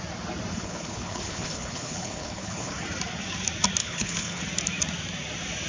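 Steady outdoor background noise with a faint low hum. From about three and a half seconds in come a scatter of short, high chirps or clicks.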